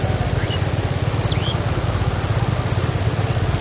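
A small engine running steadily and faintly, a low, evenly pulsing hum. A few short, high bird chirps sound over it, about half a second in and again about one and a half seconds in.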